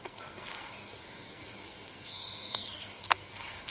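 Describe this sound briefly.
Nine-week-old Cavalon puppies play-fighting on grass.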